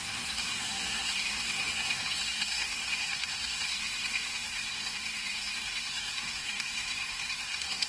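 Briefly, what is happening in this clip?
Cordless drill running steadily at slow speed as its bit bores through an aluminum bracket plate.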